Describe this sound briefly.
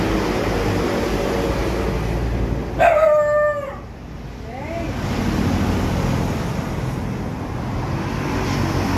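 Road traffic going by, motorbike engines rising and fading as they pass.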